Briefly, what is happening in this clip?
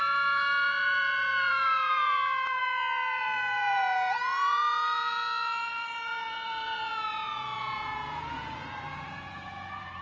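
Fire engine-tanker's siren wailing.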